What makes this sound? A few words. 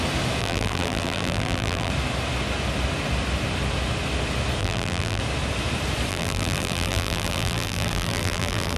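ferry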